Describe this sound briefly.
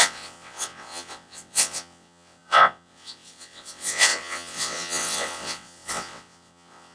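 Scissors cutting open a kraft-paper mailer.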